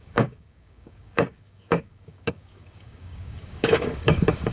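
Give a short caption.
A blade chopping on a wooden board.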